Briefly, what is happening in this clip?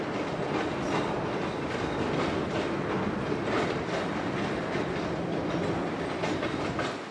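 Freight train passing slowly.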